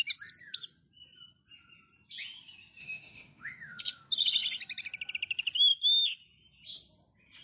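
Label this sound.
magpie-robin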